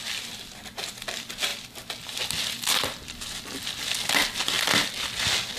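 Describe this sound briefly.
Plastic bubble wrap crinkling as it is unwrapped by hand.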